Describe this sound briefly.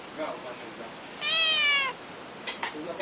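Tabby cat meowing at close range.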